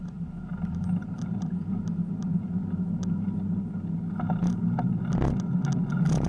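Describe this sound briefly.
Bicycle riding on asphalt, heard from a bike-mounted camera.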